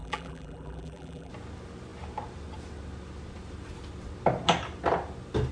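Light clinks and knocks of a plastic serving spoon against a glass mixing bowl while stirring macaroni: one soft tick near the start, then a quick cluster of four sharp taps about four and a half to five and a half seconds in.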